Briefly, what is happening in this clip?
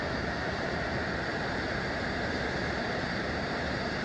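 Jet aircraft in flight: a steady, unbroken rush of engine noise with a faint thin high whine.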